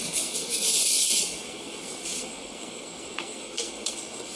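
A brief rustling hiss about a second in, then a few sharp plastic clicks as a hand grips and works the handlebar of a hard plastic rocking rider toy.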